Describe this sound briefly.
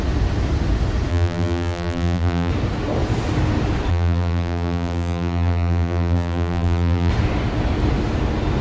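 Interior of a Toronto subway T1 car in motion: a steady running rumble broken by groups of sharp wheel clicks over rail joints.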